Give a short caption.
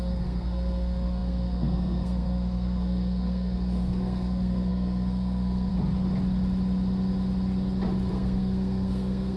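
Class 172 Turbostar diesel multiple unit under way, heard from inside the carriage: its underfloor MTU diesel engine drones steadily over the rumble of the wheels on the track.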